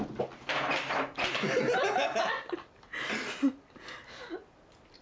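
A few sharp knocks on a table, then about two seconds of loud laughter and voices, and another short burst of voices just after three seconds in.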